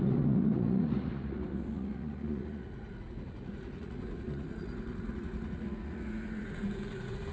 Ln., Wanda Rd., Wanhua Dist., Taipei City - Walk outside the school
Walk outside the school, alley, traffic sound